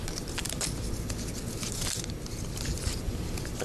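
Glossy trading cards being handled and shuffled through a stack by hand, with a series of short sharp card snaps and slides, the loudest about two seconds in.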